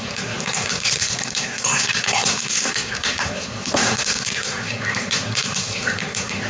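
Kitchen clatter: scattered light clicks and clinks of pots and utensils, with one louder knock about four seconds in.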